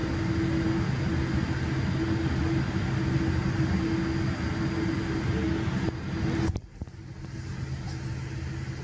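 Steady jet-engine and cabin drone inside a Boeing 787 Dreamliner, a low hum with a steady droning tone. About six and a half seconds in it drops abruptly to a quieter level and carries on.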